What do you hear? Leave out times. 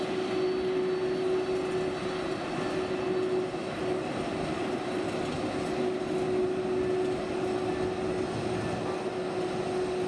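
Boeing 767-400ER's twin General Electric CF6-80C2 turbofans running at taxi power: a steady jet whine over a broad rush of engine noise, with one low steady tone.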